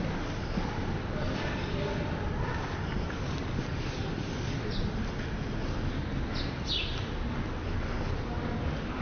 Poschiavo, gehen durch den Ort
gehen durch den Ort von Poschiavo, die steinigen Häuser hallen, der italienische Flair des Graubündens tritt durch